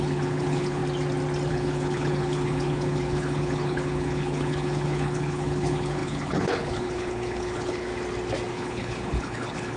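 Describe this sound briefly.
Aquarium filter trickling water steadily over a low electric hum.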